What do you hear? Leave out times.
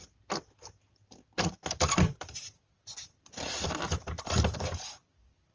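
Handling noise from a diecast stock car being turned in the fingers.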